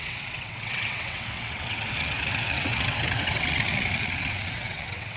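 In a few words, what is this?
light aircraft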